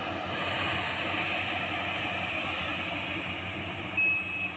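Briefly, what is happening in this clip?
Crown CCH 106 rice combine harvester running steadily under load as it cuts and threshes a paddy.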